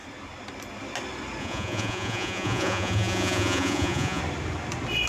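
A motor vehicle's engine swelling in level over the first few seconds and then holding, with a few sharp clicks.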